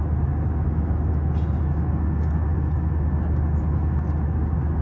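Steady low rumble and rushing noise of a vehicle interior in motion, level and unbroken.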